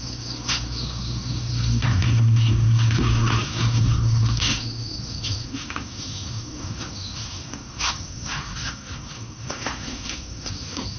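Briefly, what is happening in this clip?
A square of origami paper being folded and creased by hand on a wooden table: faint rustling and crinkling with scattered sharp crackles as creases are pressed.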